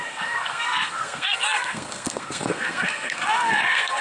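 Players shouting to each other across the field during an Australian football match: a string of short, high, arching calls, loudest near the end.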